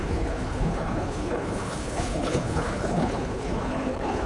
Nova Gorica, Slovenija, Kulandija - Avtomati